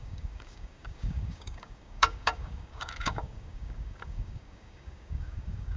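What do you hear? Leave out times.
Claw hammer driving a nail into a wooden rim board.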